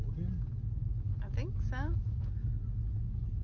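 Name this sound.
car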